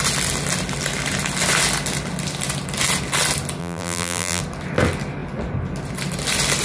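Clear plastic bag crinkling and rustling as a small phone-holder mount is pulled out of it, with a sharp click about four and a half seconds in.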